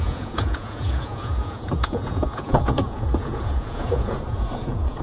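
Car cabin noise picked up by a dashcam: a low, pulsing rumble with several sharp knocks, the loudest about two and a half seconds in. The sound cuts off abruptly near the end.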